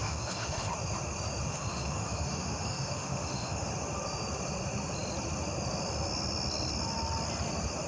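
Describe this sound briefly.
Field insects chirping steadily.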